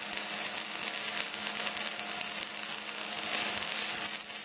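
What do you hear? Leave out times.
Stick welding with an Esab 215ic inverter welder and 3/32 in electrodes: a steady crackling, hissing arc.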